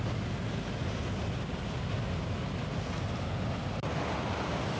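Wind buffeting the microphone in a steady, low, fluttering noise, with ocean surf washing on the beach behind it; the deepest part of the wind noise eases about four seconds in.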